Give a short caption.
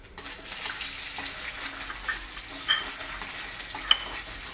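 Dal sizzling lightly in a little hot oil in a steel kadhai while being stirred with a spoon, which clinks against the pan now and then. The dal is only being warmed in the oil, not fried.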